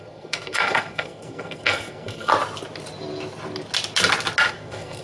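Kitchen scissors snipping through dried red chili peppers: crisp, crackling cuts at irregular intervals, with a quick cluster of them about four seconds in.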